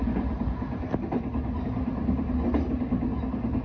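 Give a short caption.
Chu-Kuang express passenger car running along the line, heard from inside the rear car.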